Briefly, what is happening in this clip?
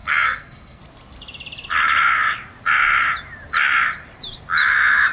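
Crows cawing: a long, loud series of repeated caws in runs.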